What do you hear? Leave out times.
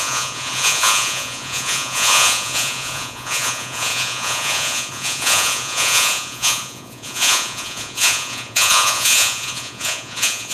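Moving-head beam lights on a lighting truss moving, their motors and mechanisms clicking and rattling in irregular bursts over a steady low hum.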